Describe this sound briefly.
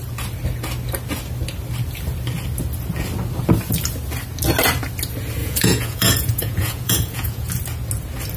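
Metal fork clinking and scraping against a small glass bowl, with bowls knocking on a countertop: scattered sharp clinks.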